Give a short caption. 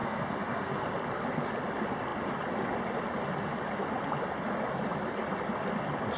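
A small rocky creek running and splashing over stones, a steady rush of water close to the microphone.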